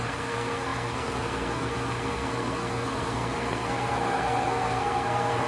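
Steady background hiss and hum of room noise, with a faint steady whine that shifts to a higher pitch about three and a half seconds in.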